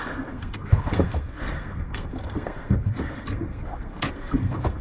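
Ambient sound on a small boat at sea: a steady low rumble of wind and water, with scattered light clicks and taps throughout.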